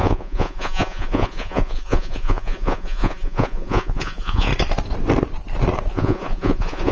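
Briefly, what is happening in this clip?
Hard frozen ice discs being bitten and chewed close to the mouth: a dense, continuous run of sharp cracks and crunches, bite after bite.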